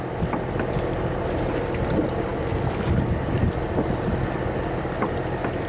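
Fishing boat's engine running steadily, with a few scattered light knocks over it.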